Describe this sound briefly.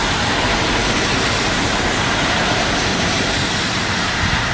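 A passing vehicle.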